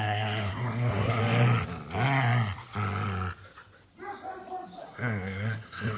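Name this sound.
dog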